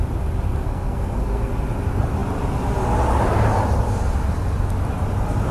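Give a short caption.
Motor-vehicle engine rumble from road traffic, steady and low.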